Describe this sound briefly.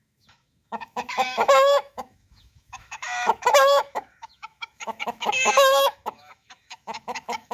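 Aseel rooster cackling over and over.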